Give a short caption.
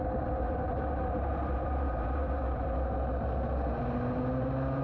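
Yamaha TD1B's two-stroke twin engine running hard at racing speed, its pitch rising and falling as the revs change through corners and gear shifts, over heavy wind noise on the microphone.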